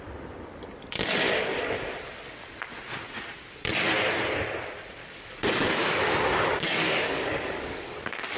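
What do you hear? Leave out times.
Aerial firework shells bursting one after another.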